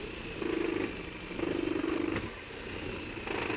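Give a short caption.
Skil 7.5-amp variable-speed corded reciprocating saw, fitted with a Milwaukee nail-embedded wood-cutting blade, cutting a pallet apart between its boards and through the nails.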